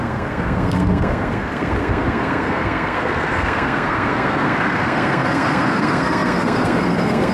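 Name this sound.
car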